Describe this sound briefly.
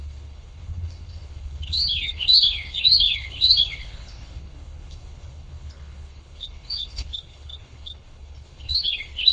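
A songbird singing faintly.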